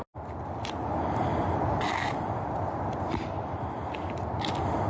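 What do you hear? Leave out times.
Sneakers scuffing and stepping on asphalt during martial arts footwork, with a few sharp slaps, over a steady background rumble.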